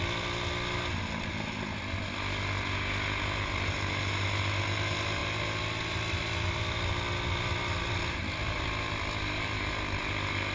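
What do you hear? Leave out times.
Stock four-stroke kart engine running hard, heard from on board.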